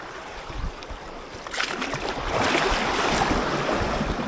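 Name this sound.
ocean waves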